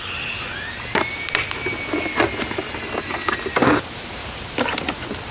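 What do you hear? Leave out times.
Sharp clicks and knocks of a wooden tool box being handled and opened, a set of wood-turning lathe chisels inside.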